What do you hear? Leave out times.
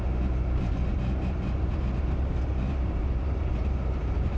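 Vehicle engine and tyre noise heard from inside the cabin while cruising steadily on a highway: a loud, steady low drone with an engine hum.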